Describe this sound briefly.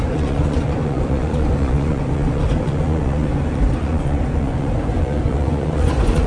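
Motorhome driving: a steady low rumble of engine and road noise.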